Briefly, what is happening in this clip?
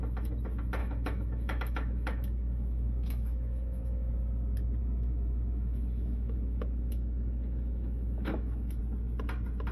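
Steady low hum of the running Sub-Zero refrigerator's machinery, with scattered light clicks and taps of metal parts and screws being handled.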